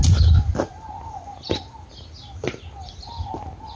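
Footsteps on a tiled floor, a sharp step about once a second, while small birds chirp repeatedly in the background. A low rumble fills the first second.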